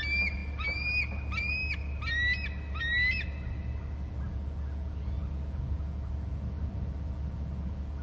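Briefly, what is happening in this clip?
Bald eagle calling.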